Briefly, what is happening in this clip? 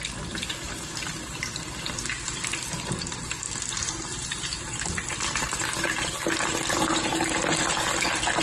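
Breaded pork cutlet shallow-frying in hot oil in a skillet: a steady sizzle full of small crackling pops.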